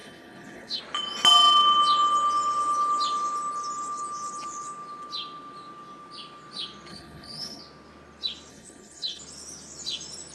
Via O. Caosi, Serra De Conti AN, Italia - Bluebell sounds
You can hear sounds of a medium wall bluebell.
(binaural : DPA into ZOOM H6)